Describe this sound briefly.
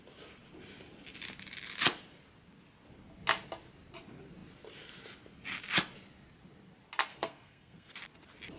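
Paper face towels being torn off a perforated roll and handled along with plastic wrapping and a clear acrylic box: a string of sharp clicks, taps and short rips and crinkles.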